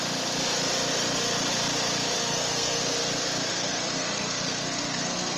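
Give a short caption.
Riding lawn mower engine running steadily at speed under load as the mower drives through shallow water.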